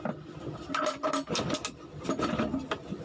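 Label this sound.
handling parts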